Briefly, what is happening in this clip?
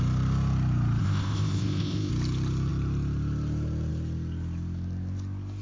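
A motor engine runs with a low, steady hum, its pitch wavering a little.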